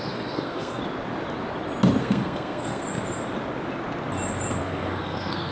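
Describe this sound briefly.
Small birds chirping and trilling in short repeated phrases over steady outdoor background noise.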